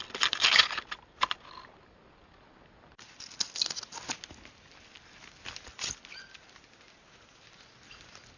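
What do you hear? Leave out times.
Footsteps crunching through dry fallen leaves and brushing through twigs and undergrowth, in irregular bursts with a few sharp twig snaps.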